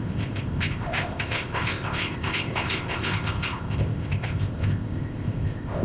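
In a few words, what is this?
filing cabinet drawer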